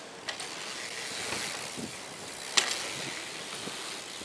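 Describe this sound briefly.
BMX bike tyres rolling on concrete, growing louder as the bike nears.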